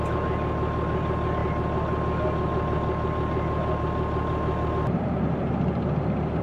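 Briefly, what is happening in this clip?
M1 Abrams tank driving across rough ground: a steady mechanical engine and running-gear noise.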